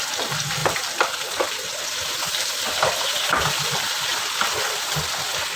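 Sliced red onions frying in hot ghee and oil in a non-stick wok: a steady sizzling hiss with scattered small clicks as they are stirred with a spatula.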